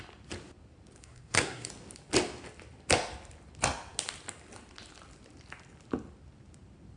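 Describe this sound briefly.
Hands kneading, stretching and squeezing slime studded with small beads: wet squishing with dense sharp clicks and crackles, coming in bursts with quieter pauses between.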